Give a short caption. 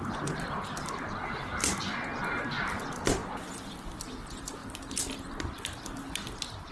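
Peeled potato wedges tipped by the handful into a stainless steel mixing bowl.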